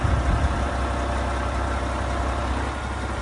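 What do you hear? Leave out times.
Scania R480 truck's diesel engine running steadily while it powers the Palfinger PK 42502 loader crane as the boom telescopes out.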